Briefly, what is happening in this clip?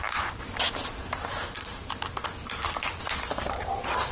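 A leather strap being worked behind a metal plaque belt and pulled through to hang a sword scabbard: faint, irregular rustling, creaking and small clicks.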